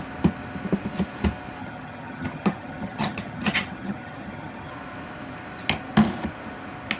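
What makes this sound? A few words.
snips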